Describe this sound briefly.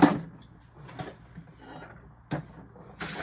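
Knocks and clatters of tools and tool cases being picked up and moved about.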